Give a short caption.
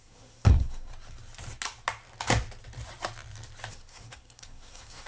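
A trading-card box and foil card packs being handled and torn open: scattered cardboard knocks and taps.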